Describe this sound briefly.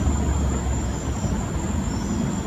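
Crickets trilling.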